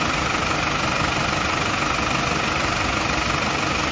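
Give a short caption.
Engine of a flood-drainage water pump running steadily: an even, unchanging engine drone with a steady whine over it.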